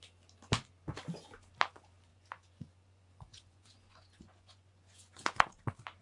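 Cats moving and playing among toys on a foam floor mat: scattered sharp taps and clicks with light rustling. The loudest taps come about a second in, at about two seconds, and in a quick cluster near the end.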